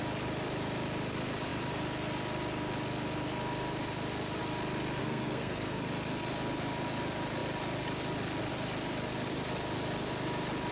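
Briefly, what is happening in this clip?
Craftsman riding lawn tractor's engine running steadily while driving over rough ground, loud and close to the microphone.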